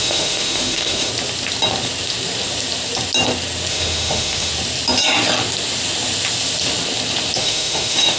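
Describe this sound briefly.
Gulab jamun balls deep-frying in oil, a steady sizzle as they cook through.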